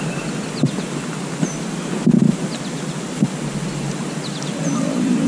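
Three short knocks on a kayak while a just-caught crappie is being handled, the loudest about two seconds in. Faint high chirps sound in the background.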